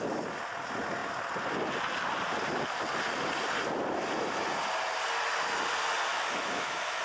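Mercedes-Benz tanker lorry driving slowly past close by, its diesel engine and tyres heard under heavy wind buffeting on the microphone.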